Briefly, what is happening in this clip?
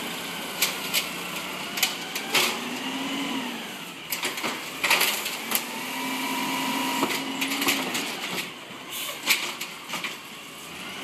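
Automated side-loader garbage truck at work.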